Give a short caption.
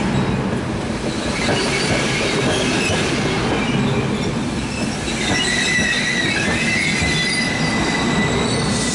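A Frecciarossa high-speed train rolling along the platform.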